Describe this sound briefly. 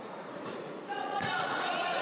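Basketball game in a gymnasium: sneakers squeaking on the hardwood floor, the ball bouncing and voices from players and spectators.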